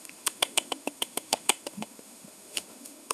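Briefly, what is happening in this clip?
Rapid sharp clicks and taps of a hard plastic pen knocking against a turtle's beak and shell as the turtle bites down on it.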